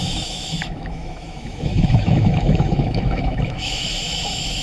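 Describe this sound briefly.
Scuba diver breathing through a regulator underwater: a low bubbling rumble of exhaled bubbles.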